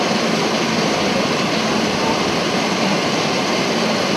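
Steady murmur of a large outdoor crowd of spectators, with no distinct event standing out.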